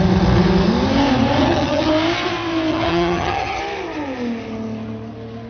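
Drag-racing cars, one a Toyota Supra, launching and accelerating down the strip. The engine pitch climbs for about three seconds, drops sharply about four seconds in, then holds lower as the sound fades with the cars pulling away.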